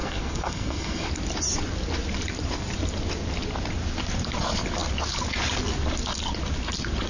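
Close-up chewing and mouth sounds of people eating rice and mashed roasted brinjal by hand: soft wet chews, lip smacks and small scattered clicks.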